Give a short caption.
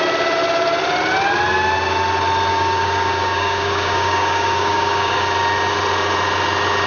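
Aldi benchtop wood-turning lathe running.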